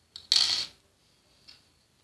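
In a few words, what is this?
fabric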